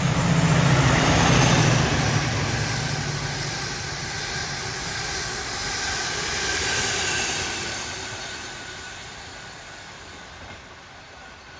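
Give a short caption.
Class 68 diesel-electric locomotive passing at speed under power.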